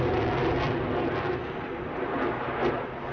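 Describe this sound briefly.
F-16 fighter jet flying with its afterburner lit.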